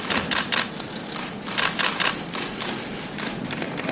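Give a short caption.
Camera shutters firing in fast bursts during a posed handshake photo call.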